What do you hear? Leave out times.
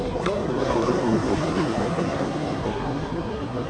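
Waves surging and washing against the jetty's rock blocks, with wind buffeting the microphone.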